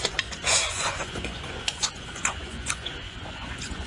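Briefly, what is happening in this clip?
Close-up eating sounds: chewing and biting crisp food such as cucumber and green pepper with rice, many sharp crunches and wet mouth clicks. A few longer crunching or slurping bursts stand out.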